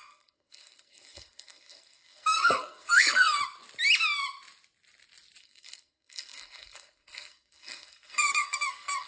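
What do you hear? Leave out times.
Dog biting a squeaky toy, the squeaker letting out loud high squeaks.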